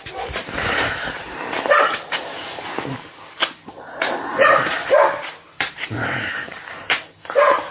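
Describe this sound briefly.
A dog barking on and off, mixed with a man's voice, with irregular sharp sounds throughout.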